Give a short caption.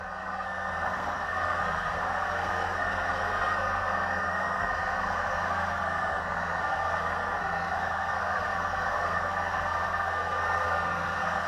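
Blade 350QX quadcopter's electric motors and propellers humming steadily, heard from the camera mounted on it.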